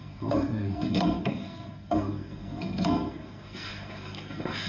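OSW-5M carbide saw blade sharpening machine being adjusted by hand: a few sharp metal clicks and clunks in the first three seconds, then two short swishes near the end.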